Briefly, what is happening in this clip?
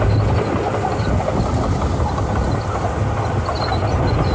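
Komatsu crawler bulldozer's diesel engine running steadily under load while its blade pushes crushed gravel, with the crunch and crackle of stone and the clatter of the tracks.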